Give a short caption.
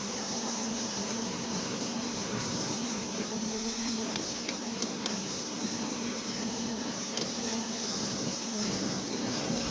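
Steady hum and hiss of workshop machinery, with a few sharp metallic clicks from the bevel plasma torch head being handled and adjusted.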